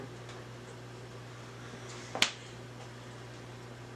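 A single sharp click about two and a half seconds in, over a steady low hum.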